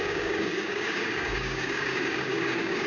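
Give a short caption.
Electric blender running steadily at high speed, pureeing peeled mango pieces with a glass of water into a smooth pulp.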